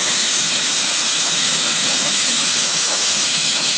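Dental air syringe blowing a steady hiss of air over a tooth, thinning the bonding agent and evaporating its solvent.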